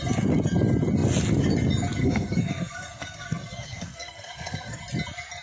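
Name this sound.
bells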